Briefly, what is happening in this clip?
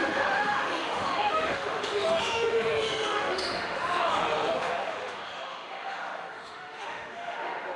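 Basketball dribbled on a hardwood gym floor during play, amid crowd chatter and shouts in the gym.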